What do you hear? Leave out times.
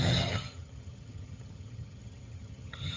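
A man snoring.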